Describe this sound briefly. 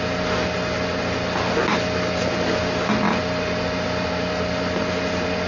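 Steady electrical hum and hiss with a few fixed tones. Sharp clicks and knocks come at irregular moments over it, about seven in all.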